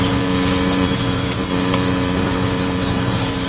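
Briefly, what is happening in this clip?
Steady, distant drone of a Dynam Beaver RC floatplane's electric motor and propeller at cruise, heard as a hum of several fixed tones.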